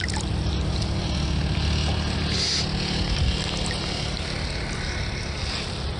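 Steady low rumble of wind on the microphone by a flowing river, with a short hiss about two and a half seconds in.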